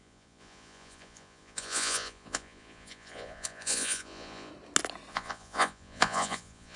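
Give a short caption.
Dishes and utensils being handled: an irregular run of clinks, taps and knocks, some with short crunchy noises.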